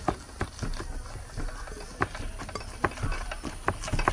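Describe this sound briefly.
Hands kneading and mixing flour dough in a glass bowl.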